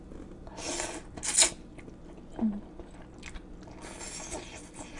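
A person slurping noodles from a bowl of noodle soup with chopsticks: two short, loud slurps about a second in and a longer slurp near the end, with chewing in between.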